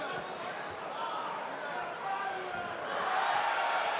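Arena crowd noise, many voices shouting and talking at once, growing louder about three seconds in.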